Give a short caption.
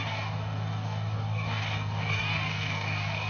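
V-6 engine of a New Idea 702 self-propelled forage harvester running steadily as the machine drives slowly.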